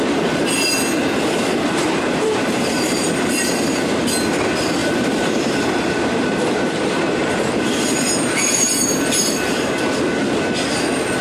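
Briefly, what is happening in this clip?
Union Pacific mixed freight train rolling through a grade crossing: a steady, loud rumble of cars and wheels on the rails.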